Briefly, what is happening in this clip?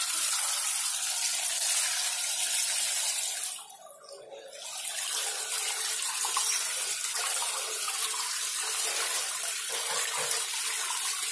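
Water forced through a homemade PVC fountain nozzle by a 775-motor pump, spraying and splashing onto the pond surface.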